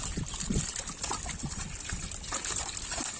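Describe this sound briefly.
Pond water splashing and sloshing as live netted fish flap and thrash in plastic baskets and water-filled pots while being handled, in short irregular splashes over a steady high hiss.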